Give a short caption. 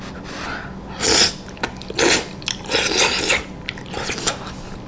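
A person slurping and chewing spicy instant noodles, with wet mouth sounds and irregular short smacks and slurps.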